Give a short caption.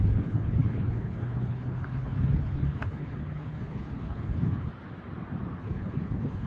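Wind buffeting the microphone, a rough rumbling noise.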